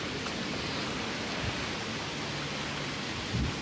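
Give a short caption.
Steady rain hissing down onto a flooded street.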